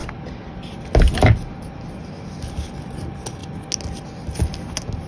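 Handling noises at a work table: two sharp knocks about a second in, then a few faint light clicks and rubbing as the cardboard base and a cut piece of plastic straw are handled.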